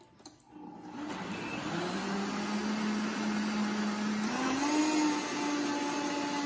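Vitamix blender starting about half a second in and running up to speed, blending a thick mango shake of milk and ice cream. Its motor note steps up in pitch about four and a half seconds in, as the speed is turned up.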